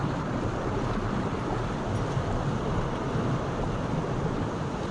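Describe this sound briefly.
Steady rushing of mountain stream water, with the level jumping up or down abruptly a few times.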